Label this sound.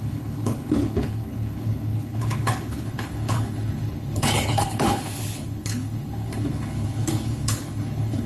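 pots and pans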